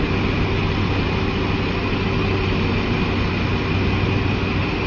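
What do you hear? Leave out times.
Class 172 Turbostar diesel multiple unit idling at the platform: a steady diesel engine hum with a constant high whine above it and a couple of faint knocks.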